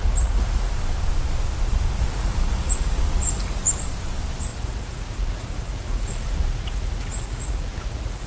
Three Pines Rd., Bear Lake, MI, USA - First Snow of Winter 2015-16
A very still Saturday afternoon. The season's first snow is lightly falling. Vehicle passes on the road beyond the house. Gentle water sounds against the north shore of Bear Lake. As heard from the top of steps leading down to water's edge. Stereo mic (Audio-Technica, AT-822), recorded via Sony MD (MZ-NF810).